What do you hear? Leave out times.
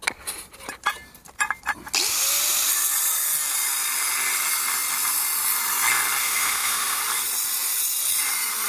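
Angle grinder with a cutting disc cutting through a metal plate.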